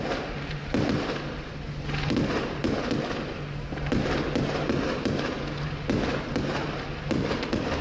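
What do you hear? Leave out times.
Fireworks display.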